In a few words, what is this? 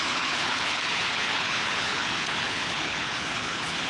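traffic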